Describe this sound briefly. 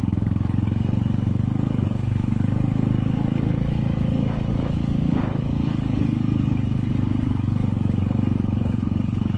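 Suzuki Thunder 250 motorcycle engine running under way, its pitch stepping up and down with throttle and gear changes.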